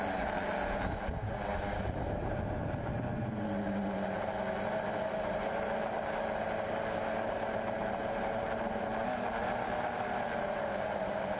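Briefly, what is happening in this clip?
Homemade quadcopter's motors and propellers, heard from its on-board camera.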